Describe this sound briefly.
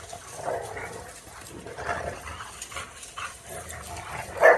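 Dogs barking while playing in a group.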